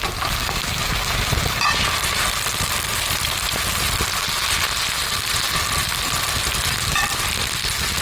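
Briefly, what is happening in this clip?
Thick steak searing in a black iron skillet over a wood fire, a steady sizzling hiss.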